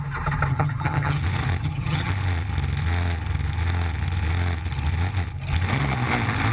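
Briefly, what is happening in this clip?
Engine of a V-drive flat-bottom K racing boat running hard at speed, over rushing wind and water spray.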